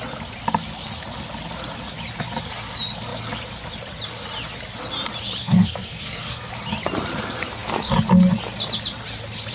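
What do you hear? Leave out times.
Many small birds chirping and calling around feeders, short high calls scattered throughout.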